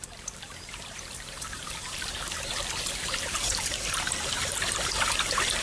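Trickling, babbling water with many small drips and splashes, fading in gradually from silence and growing louder.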